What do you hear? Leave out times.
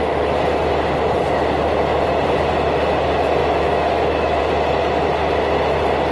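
Steady running noise of a passenger train, heard from inside the carriage: an even, unbroken rumble and rush with a constant low hum underneath.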